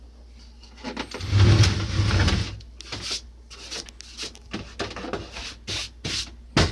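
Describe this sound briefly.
Hand rubbing and scraping over the plastic back cabinet of a Toshiba CRT TV/VCR combo.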